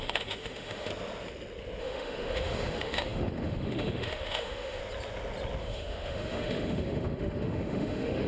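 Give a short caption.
Longboard wheels rolling fast down an asphalt hill, a steady low roar mixed with wind buffeting the microphone, swelling and easing as speed changes.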